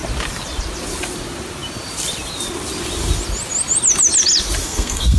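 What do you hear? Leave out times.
Small birds chirping in quick runs of short downward-sliding notes.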